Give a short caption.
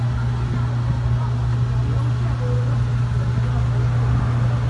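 Steady low hum of an electric fan or blower motor running at a constant pitch beside a charcoal corn grill.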